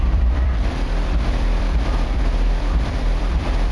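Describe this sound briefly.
Car audio subwoofers in a Chevrolet truck pounding out deep bass at competition sound-pressure level, about 124 dB on the meter.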